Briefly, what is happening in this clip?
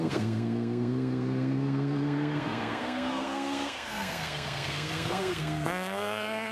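Mitsubishi Lancer Evo 9 rally car's turbocharged four-cylinder engine at full throttle on a gravel stage. The pitch climbs and drops again and again with quick gear changes.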